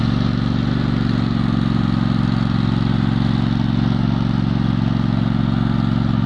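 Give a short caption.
Toro 6x4 off-road lawn mower's engine running steadily at a constant speed.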